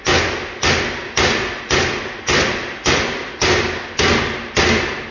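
Hammer striking a bearing race driver to drive a new outer tapered-bearing race into a 1966 Ford Mustang front drum hub: about ten steady blows, roughly two a second, each ringing briefly.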